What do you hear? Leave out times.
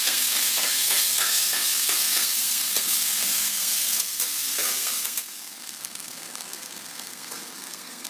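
Yakisoba noodles and cabbage sizzling loudly on a flat iron teppan griddle while being stir-fried with two metal spatulas that scrape and clatter on the plate.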